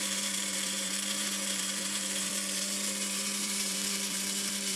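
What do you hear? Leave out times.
Double-head circumferential seam welding machine welding a steel LPG cylinder body: a steady welding-arc hiss over a constant low machine hum.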